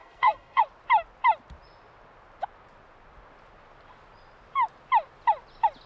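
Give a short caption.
Wild turkeys calling close by.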